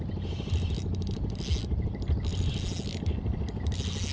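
Okuma Epixor LS 30 spinning reel cranked steadily to retrieve a micro jig, a continuous gear whir with fast fine ticking, close to the chest-mounted camera. Short hissing swishes recur about every second and a half over it.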